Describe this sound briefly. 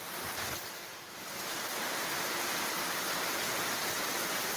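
Heavy rain pouring down steadily.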